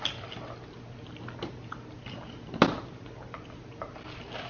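Close-up eating sounds: chewing and small wet mouth clicks, with one sharp click a little under three seconds in. Near the end comes a drink being sipped through a straw.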